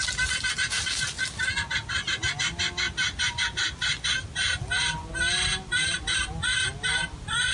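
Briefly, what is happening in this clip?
Chicken clucking softly and repeatedly while foraging, under a fast, even, high-pitched pulsing chirp.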